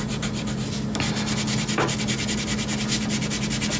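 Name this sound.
crayon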